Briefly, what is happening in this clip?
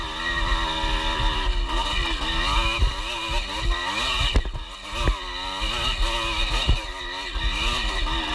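Enduro dirt bike engine being ridden hard, its pitch rising and falling continuously as the throttle is worked over rough ground, with a few sharp knocks from the bumps.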